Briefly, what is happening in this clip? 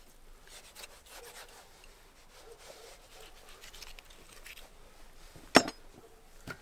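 Knife cutting and scraping through raw goat meat and along the bones on a wooden table, with scattered short knocks as pieces and blade meet the table.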